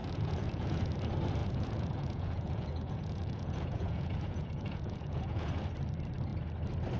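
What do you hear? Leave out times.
Minibus driving along a road, heard from inside the passenger cabin: a steady, loud low engine drone with road and wind noise and occasional light rattles.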